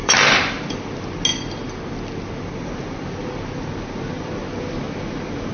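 Metal cutlery against a ceramic plate: one loud clatter about half a second in, then a lighter, ringing clink a second later.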